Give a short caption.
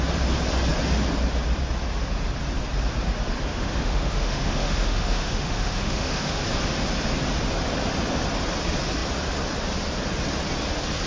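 Automatic rollover car wash gantry at work: a steady rush of water spray and machine noise.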